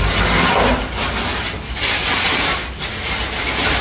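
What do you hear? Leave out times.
Rustling and scraping of packaging and statue parts being handled, with a few light knocks.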